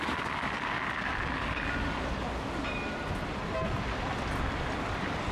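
City street traffic: a car passing close by, its tyre hiss loudest in the first second and fading away, over a steady background hum of traffic. Two short pitched sounds break in, about four seconds in and again near the end.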